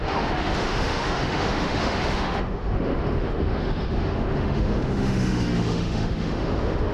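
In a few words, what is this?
wind noise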